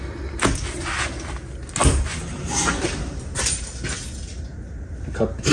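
Work-handling noises: a few sharp knocks and clicks with some rustling, the loudest knock about two seconds in.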